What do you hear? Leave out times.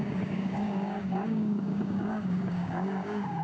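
Rally car engines revving hard, their pitch climbing and dropping repeatedly through gear changes and lifts as several cars in turn drive through bends.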